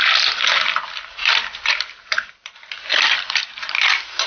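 A metal spatula stirring green mussels in their shells through coconut-milk sauce in a metal wok: the shells clatter and scrape against each other and the pan in irregular strokes, with a brief pause about two and a half seconds in.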